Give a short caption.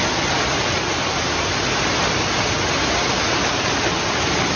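Heavy rain pouring down onto and around a plastic tarpaulin overhead.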